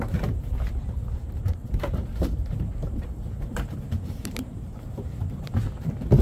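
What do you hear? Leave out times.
Golden retriever puppies' paws scuffling and pattering on wooden deck boards as they play, with scattered short knocks and clicks.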